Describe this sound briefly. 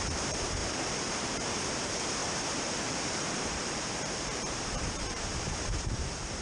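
Steady rushing of whitewater river rapids and waterfalls, heard from a kayak moving through the current.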